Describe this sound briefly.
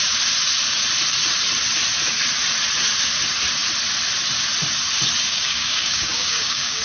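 Minced beef and chopped onion sizzling steadily in olive oil in a frying pan while being stirred with a wooden spatula, with a few light taps of the spatula against the pan.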